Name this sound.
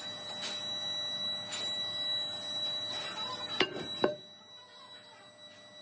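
metal mould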